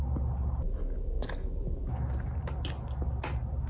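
Close-up biting and chewing of a crispy chicken sandwich, with a few small sharp crunches and mouth clicks scattered through the chewing.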